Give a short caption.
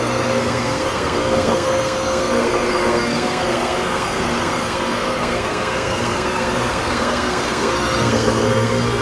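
Upright PowerGlide Pet vacuum cleaner running on carpet: a steady motor hum with a constant tone, pushed back and forth over the pile.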